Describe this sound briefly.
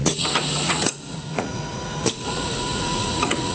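Pneumatic actuators of a Festo modular processing station working: sharp clacks as cylinders and valves switch, and short hisses of exhaust air, three of them, over a steady machine hum.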